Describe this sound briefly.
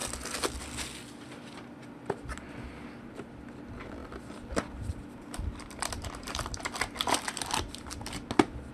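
A trading card box and its foil-wrapped pack being torn open and handled: faint, intermittent tearing and crinkling of the wrapper, with light clicks and rustles of cardboard and cards, over a faint steady hum.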